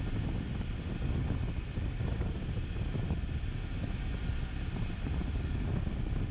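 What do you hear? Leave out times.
Steady low rumble of a car sitting stationary at idle, with other vehicles passing through the intersection ahead from time to time.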